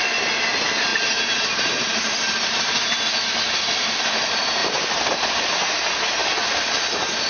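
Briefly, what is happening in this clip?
Freight train of tank cars and boxcars rolling past, a steady rush and rattle of steel wheels on the rails.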